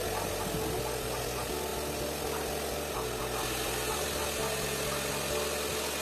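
Handheld hair dryer running steadily, blowing on wet hair.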